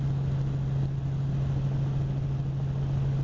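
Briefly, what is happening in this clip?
Helicopter in flight: the steady drone of its engine and rotor, with one strong low hum over a rushing noise.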